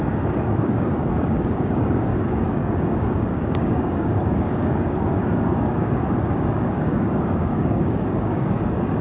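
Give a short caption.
Boeing 737 jet engines running at taxi power: a steady, even rumble that neither rises nor falls.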